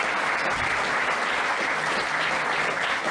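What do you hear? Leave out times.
Audience applauding at the close of a talk.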